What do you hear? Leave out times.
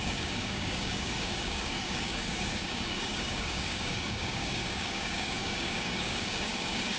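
Steam locomotive working, its exhaust beating in a rapid rhythm as it hauls loaded sugar cane wagons.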